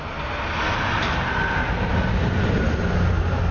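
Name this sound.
rumble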